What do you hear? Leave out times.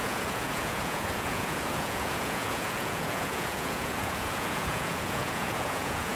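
Steady, even rushing noise at a constant level, with no distinct sounds standing out.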